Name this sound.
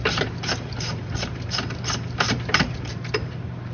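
ratchet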